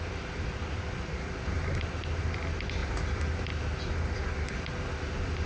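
A city bus heard from inside its cabin as it drives: a steady low engine and road rumble with a faint steady hum, and scattered light clicks and rattles.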